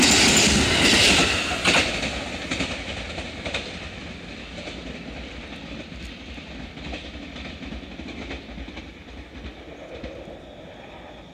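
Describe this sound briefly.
JR West 221 series electric train running through the station at speed without stopping.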